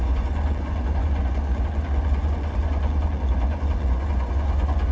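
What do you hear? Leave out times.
1968 Chevrolet C50 truck engine idling steadily with a deep, even rumble while the hydraulic hoist tips the grain box up and lets it back down.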